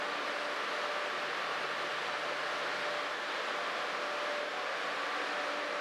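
Steady metro station platform noise: an even rush with a faint steady hum running through it.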